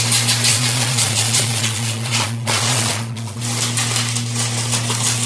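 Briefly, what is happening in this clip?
Rustling and crinkling of handled material, such as wrapping paper or plastic, in irregular bursts over a steady low hum.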